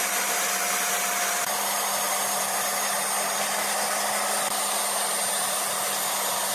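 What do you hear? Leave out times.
Bandsaw running steadily while its blade cuts curved shapes from a wooden board, with a steady hum and a faint whine that comes and goes.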